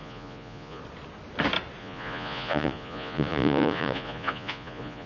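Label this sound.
clutter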